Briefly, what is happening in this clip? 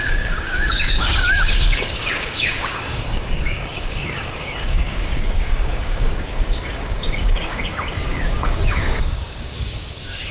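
Morning birdsong from several birds: quick repeated chirps and trills.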